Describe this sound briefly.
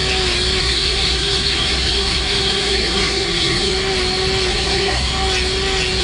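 Angle grinder trimming a cow's hoof, its motor running with a steady high hum.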